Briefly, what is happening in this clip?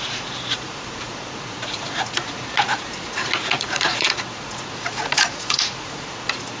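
A cable plug being handled and worked at a small circuit board's connectors.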